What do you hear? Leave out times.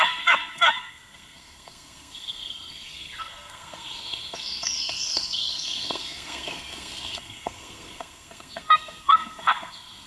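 Wild turkey calling.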